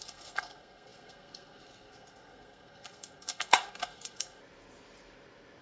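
Small clicks and taps of a black pen and paper card pieces being handled on a craft table while hedgehog eyes are marked: one click about half a second in, then a quick run of sharp taps around three and a half seconds in, one much louder than the rest.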